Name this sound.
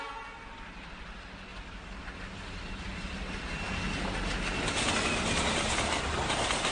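freight train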